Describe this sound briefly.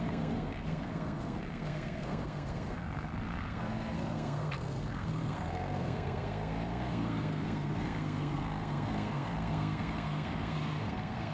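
Yamaha YZ125 two-stroke dirt bike engine running under way, heard from the bike itself, with wind buffeting the microphone.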